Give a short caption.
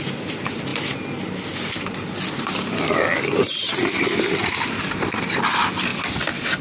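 Cardboard box and paper contents being handled.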